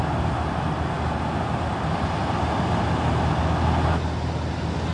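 Wind rumbling on the microphone over the steady wash of Lake Michigan surf on the shore; a higher hiss in the mix cuts off about four seconds in.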